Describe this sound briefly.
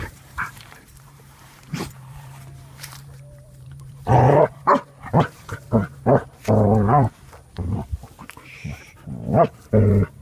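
Basset hounds barking.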